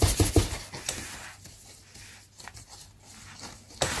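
Dusty plastic projector air filter being handled and rubbed by hand: a quick run of scratchy light knocks, about five or six a second, that stops about a second in, then a few faint clicks and a short rustle near the end.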